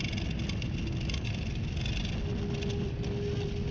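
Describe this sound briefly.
Wind rumbling on the microphone of a Hobie 16 catamaran under sail, with faint voices.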